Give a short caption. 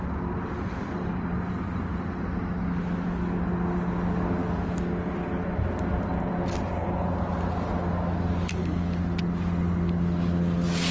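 Boat engine idling steadily, a low even hum.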